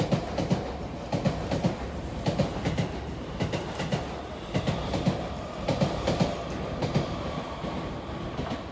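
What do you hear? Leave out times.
Keisei AE-series Skyliner express train running through the station at speed: its wheels clack over the rail joints in rapid paired beats, car after car, over a rush of air and running noise.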